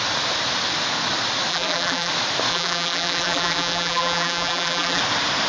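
Waterfall pouring down a rock face into a pool: a steady, dense rush of falling water.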